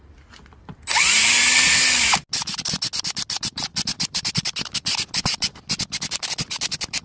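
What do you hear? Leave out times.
Cordless drill with a 1/16-inch bit drilling small air holes through a plastic tote.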